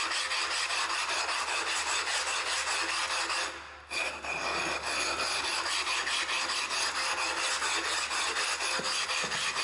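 Worn, dished bench stone being scrubbed back and forth on a grooved silicon carbide Norton flattening stone, a gritty scrape on every stroke at about three to four strokes a second, with a brief pause about three and a half seconds in. The stone is being lapped to flatten out the hollow worn into its middle.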